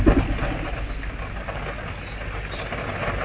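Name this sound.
pigeon wings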